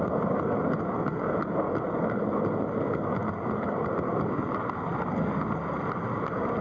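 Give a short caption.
Metal wheels of an O gauge model wagon and its propelling Ixion Hudswell Clarke locomotive rolling along the track, a steady running rumble.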